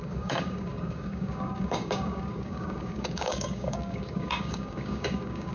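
Glass jar and kitchenware being handled: about six separate sharp clinks and knocks, the loudest about three seconds in, over a steady low hum.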